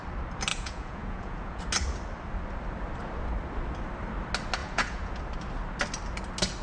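Sharp metallic clicks and scrapes of a pick and screwdriver prying the 2-4 piston's snap ring out of its groove in a 62TE transmission case. The ring is held tight by the return spring's tension. A couple of clicks come in the first two seconds, then a quicker cluster in the second half.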